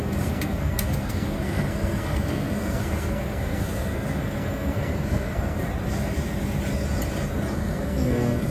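Steady low rumble of indoor background noise, with a few faint clicks of plastic hangers sliding along a metal clothes rail about half a second in.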